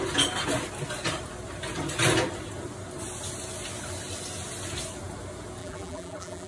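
Fish patties sizzling in oil in a frying pan: a steady sizzle, with a few louder crackles in the first couple of seconds and a faint steady hum underneath.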